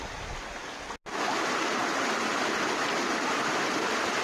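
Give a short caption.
Mountain stream rushing and splashing over rocks in a steady, even rush.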